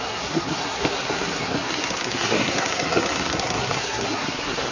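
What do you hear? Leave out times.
City street traffic: a steady wash of road noise from cars and cyclists passing by, with small scattered clicks and rattles.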